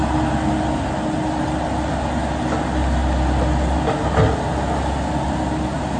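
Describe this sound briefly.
Hydraulic excavator's diesel engine running steadily under load as it digs, with a constant hum.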